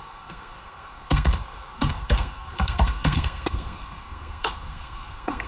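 Typing on a computer keyboard: an irregular run of keystrokes, loudest in the middle, thinning to a few faint taps near the end.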